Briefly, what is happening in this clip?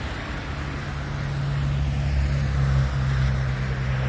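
Road traffic passing.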